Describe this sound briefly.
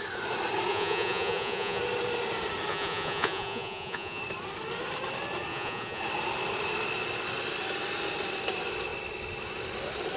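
Motors of a scale RC Liebherr 634 crawler loader model whining as it drives its tracks through sand and works the bucket, the pitch sweeping up and down with each move.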